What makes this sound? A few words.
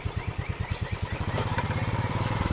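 vehicle engine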